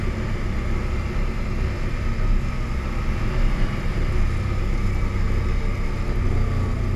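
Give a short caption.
ATV engine running steadily under way, its pitch wavering slightly as the throttle changes.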